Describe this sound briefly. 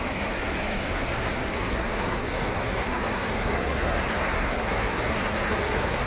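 Steady, unbroken rush of a large waterfall, the Akumersu Falls, dropping a heavy volume of water.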